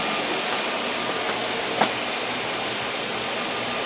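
Steady hiss of equipment cooling fans and air in a server room, with one faint click about halfway through.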